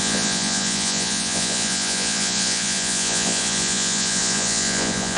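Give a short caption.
LMS Stanier Black Five 4-6-0 steam locomotive No. 5428 moving slowly past close by, steam hissing, with a few knocks from its motion.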